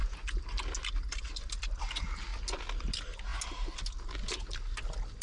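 Close-up eating sounds: lip smacking and chewing, irregular wet clicks several times a second. A brief voice sound comes near the end.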